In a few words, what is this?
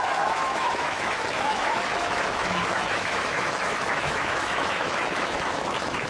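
audience applause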